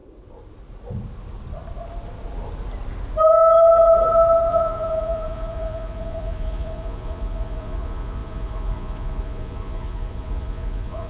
Lipce Reymontowskie, Polska - Tunnel under railway track lines ( binaural records)
Sounds from tunnel under railway track lines. The first part consists of the singing of two persons standing at two ends of the tunnel, the second part is a walk from beginning to end of tunnel
Lipce Reymontowskie, Poland, 1 January 2016